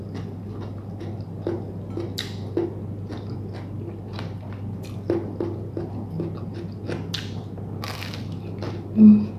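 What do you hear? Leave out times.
A person chewing and biting into a tomato sandwich close to the microphone: irregular small wet mouth clicks and soft crunching.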